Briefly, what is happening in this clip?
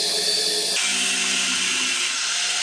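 Angle grinder grinding a metal part that is spinning in a lathe chuck, a steady, loud grinding whine with the lathe running.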